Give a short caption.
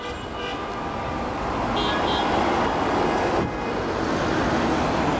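Many car horns honking together in protest, long overlapping blasts at several pitches, over the running engines of a queue of cars at a toll plaza.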